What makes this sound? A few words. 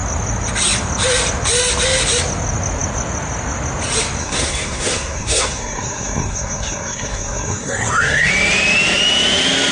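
ducted fan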